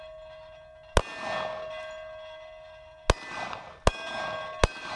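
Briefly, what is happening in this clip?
A Glock 17 9 mm pistol bump-fired at steel plates.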